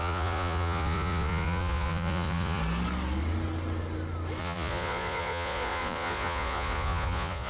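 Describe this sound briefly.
Husqvarna Power Axe 350i battery chainsaw cutting through a log.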